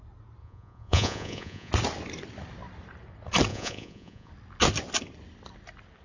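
Four shotgun shots, each a sharp bang with a short fading echo, spread over about four seconds. A smaller sharp report or click comes right after the last one.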